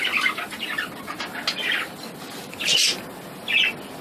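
Budgerigars chattering with quick, warbling chirps, with one short, louder sharp sound about three seconds in and a smaller chirp just after.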